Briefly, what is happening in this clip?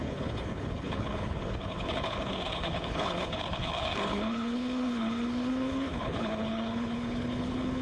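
Kawasaki ZZR1100 inline-four motorcycle engine in a single-seater racing car, pulling hard at full throttle.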